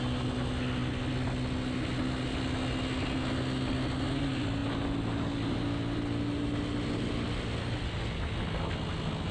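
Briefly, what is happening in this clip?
Motorcycle engine running under way on a highway ride, its pitch rising and dropping several times as the rider accelerates and changes gear.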